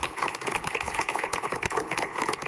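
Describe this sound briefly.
Applause: a roomful of people clapping steadily.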